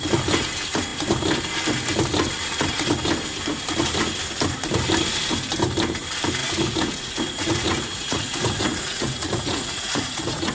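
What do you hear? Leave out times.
Tridan RSL automated production machine running: a continuous, rapid clatter and clinking of metal parts and tooling, over a steady high whine and a lower mechanical hum.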